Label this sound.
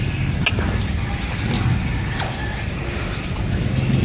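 bird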